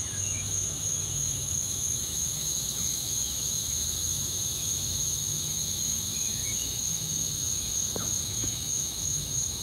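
Steady, high-pitched drone of an insect chorus, such as crickets, holding one unbroken tone.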